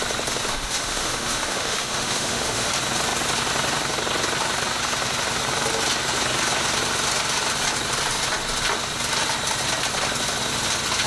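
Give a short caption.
Fiat 140-90 tractor's six-cylinder diesel running steadily under load, driving a Pezzolato PTH500 wood chipper through its PTO, with a mini excavator's engine running alongside.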